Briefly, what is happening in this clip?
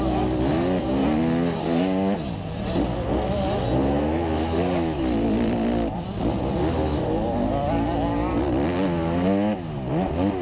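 Motocross bike engine ridden hard, its pitch rising and falling again and again with throttle and gear changes, heard close from the bike's own mounted camera.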